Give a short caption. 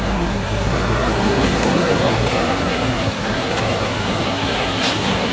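Articulated electric trolleybus moving off close by over general street traffic noise.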